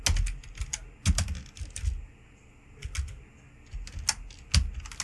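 Typing on a computer keyboard: irregular key clicks in short runs, with a few louder strokes.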